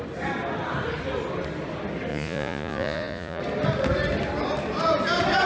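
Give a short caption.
Spectators' voices talking and calling out in an echoing gym, with a few dull thuds.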